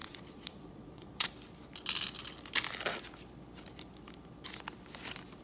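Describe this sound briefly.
A trading-card pack's wrapper being torn open and crinkled.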